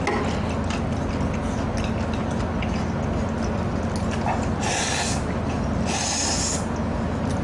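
Close-miked eating sounds: a sharp click of chopsticks against a bowl just after the start, then three noisy slurps of spicy Buldak noodles, each under a second long and spaced about a second apart.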